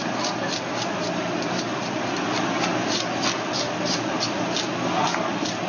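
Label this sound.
fish scaler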